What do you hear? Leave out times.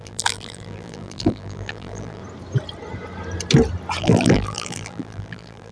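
Water splashing and dripping with knocks and thumps as a drift gill net is worked by hand over a small boat.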